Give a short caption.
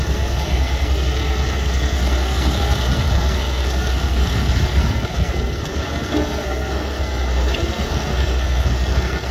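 An engine running steadily at idle with a low rumble and no change in speed.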